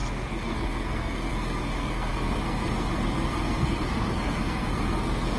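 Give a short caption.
John Deere tractor's diesel engine idling steadily.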